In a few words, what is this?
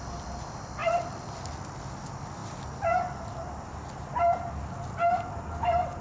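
dog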